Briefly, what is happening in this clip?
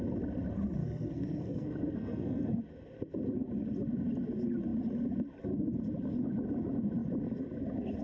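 Underwater wet stick welding heard through a camera's waterproof housing: a continuous muffled bubbling roar from the arc and its gas bubbles, with a few short breaks.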